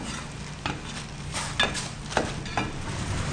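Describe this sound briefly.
Street-food cooking sounds.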